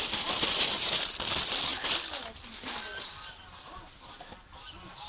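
Dry homemade groundbait pouring from a plastic bag into a plastic bucket, with the bag rustling and crinkling as it is shaken out; it dies down about two seconds in.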